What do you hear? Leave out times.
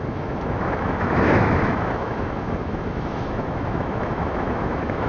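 Airflow rushing over the camera microphone of a paraglider in flight.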